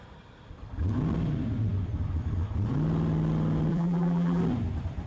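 Turbocharged small-block Ford V8 revving: a quick blip about a second in, then held at a higher, steady pitch for about two seconds before dropping back.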